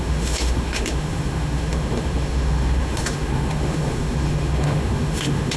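Several faint, sharp clicks, some in quick pairs, of a thin metal telescoping tube and a strip of steel tape being handled and pressed together, over near silence.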